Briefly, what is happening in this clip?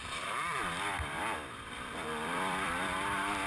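Motocross dirt bike engine heard from the rider's helmet, revving up and down as the throttle is worked.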